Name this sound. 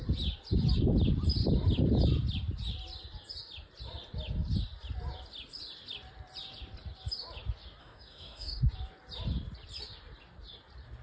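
chirping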